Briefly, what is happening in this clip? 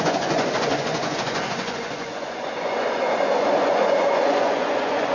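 Steam locomotive running along the track.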